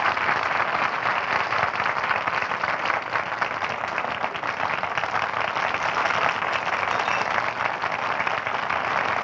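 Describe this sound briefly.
Audience applauding steadily, a dense crackle of many hands clapping.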